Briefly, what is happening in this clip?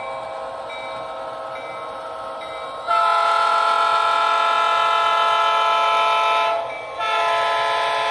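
A model locomotive's sound decoder blowing a multi-tone horn or whistle.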